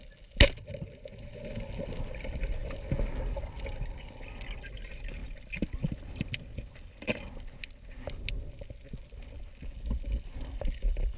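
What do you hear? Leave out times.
Underwater sound picked up by a camera in its housing while a spearfisher swims over a reef: a steady low rumble of moving water, with scattered sharp clicks.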